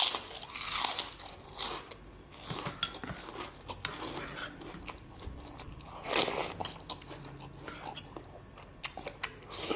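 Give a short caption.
Close-miked eating.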